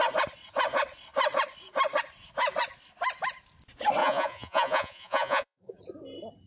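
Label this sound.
pigeon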